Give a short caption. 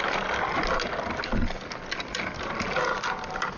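Bicycle rolling over asphalt.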